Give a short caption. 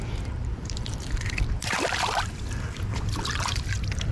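River water sloshing and splashing close by, over a steady low rush.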